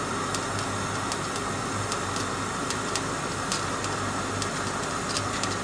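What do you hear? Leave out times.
TIG welding arc burning steadily on a metal plate, a constant hum and hiss with many small ticks.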